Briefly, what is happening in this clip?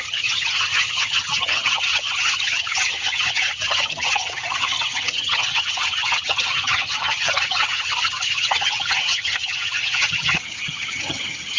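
A stream of running water pouring into a steel basin and splashing over hands and a pork leg being washed.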